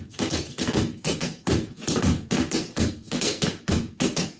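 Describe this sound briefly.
Tap dancing: the metal taps of tap shoes striking a mat laid over carpet.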